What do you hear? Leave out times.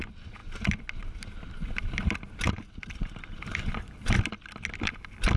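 Mountain bike running fast downhill on a dirt trail.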